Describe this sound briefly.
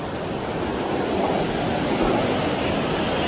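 Steady rushing of river water.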